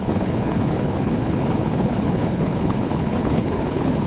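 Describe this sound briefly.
Microlight trike in level cruise: its engine and rear pusher propeller drone steadily, mixed with a constant rush of wind at the wing-mounted camera, with a faint steady tone above the noise.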